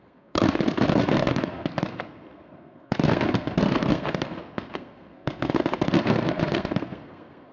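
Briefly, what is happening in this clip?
Aerial firework shells bursting overhead.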